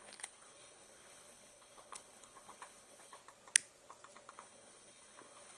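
Japanese pygmy woodpecker pecking and chiselling at tree bark: irregular light taps, with one much sharper, louder knock a little past the middle.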